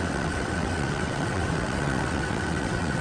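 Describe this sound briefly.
Steady shop-floor machinery noise: a constant low hum with a thin steady whine above it, unchanging throughout.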